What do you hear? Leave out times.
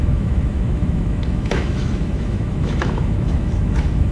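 A cardboard box being opened by hand: a handful of short scrapes and clicks as its flaps and tape are pulled open, over a steady low rumble.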